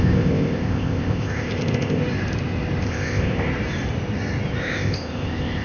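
Outdoor ambience: a steady low hum with birds calling now and then, and a few faint clicks.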